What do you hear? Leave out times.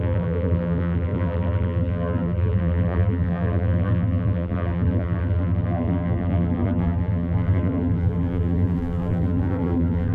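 Twin jet engines of a climbing KLM Boeing 737 after take-off: loud, steady engine noise with a heavy low rumble.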